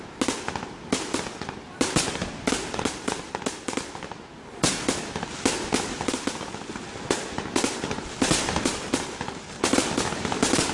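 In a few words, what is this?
fireworks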